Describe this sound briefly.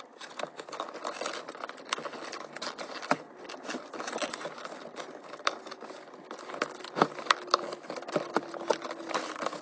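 Hands working at a cardboard shoe box to pry it open: irregular taps and clicks with the rustle and scrape of cardboard.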